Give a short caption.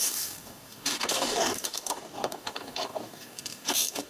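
Benchtop drill press running and boring a hole through a white PVC plug.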